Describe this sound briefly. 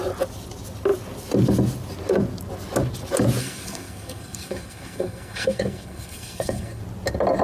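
Hands fitting a filter housing back into a compact track loader's engine bay.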